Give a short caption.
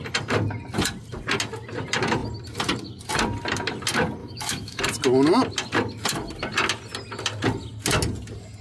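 Original-equipment 1960 Ford ratchet bumper jack being pumped by its handle.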